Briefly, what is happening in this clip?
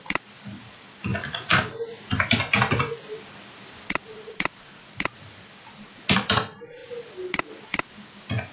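Computer keyboard typing in short runs of keystrokes, broken up by single sharp mouse clicks, several of them in quick pairs.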